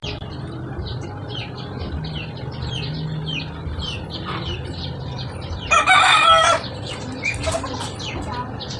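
A rooster crows once, briefly, about five and a half seconds in, the loudest sound here. Small birds chirp quietly throughout.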